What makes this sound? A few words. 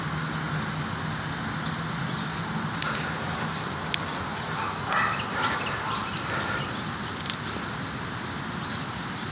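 cricket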